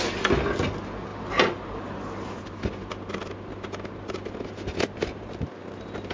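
Screwdriver prying at the plastic paper-pickup clutch and gear on the side of a Canon LBP2900 laser printer. Scraping and handling noise at first, a sharp click about one and a half seconds in, then a run of small clicks and taps as the clutch is worked loose.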